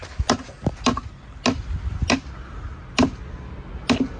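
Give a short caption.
Hammer driving a nail into a formwork board.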